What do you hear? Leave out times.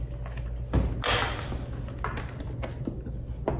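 Scattered light clicks and taps from hands and tools working tint film onto a plastic headlight lens.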